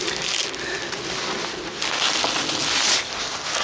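Beehive being opened by hand: the sheet-metal lid lifted off and plastic sheeting crinkling, with irregular scrapes, rustles and a few light knocks.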